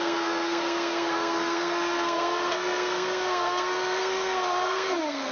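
Small farm tractor's engine running steadily at raised throttle, then slowing smoothly to a lower idle about five seconds in.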